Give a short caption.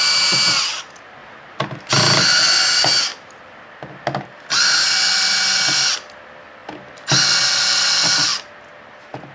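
Cordless electric screwdriver backing out the bottom-case screws of a laptop.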